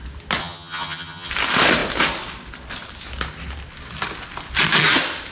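Plastic mailer packaging crinkling and tearing as it is pulled open by hand, the wrapping firmly taped shut. There are short rips, with a longer one about one and a half seconds in and the loudest about four and a half seconds in.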